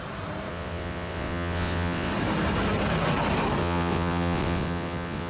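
Street traffic noise, swelling to a peak about three and a half seconds in and fading again as a vehicle passes close by.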